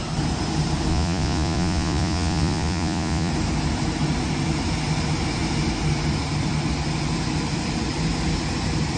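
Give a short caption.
Boeing 787-10's jet engines idling, a steady rumble and hiss.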